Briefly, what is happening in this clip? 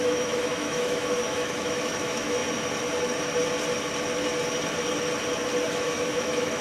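Ultrasonic tank running with its water under cavitation: a steady hissing buzz with several held tones, the strongest a mid-pitched hum.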